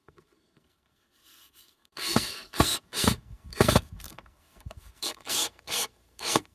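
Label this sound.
screwdriver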